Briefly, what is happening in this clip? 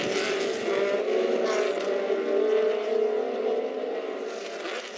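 Racing car engines running, a steady engine note that fades gradually.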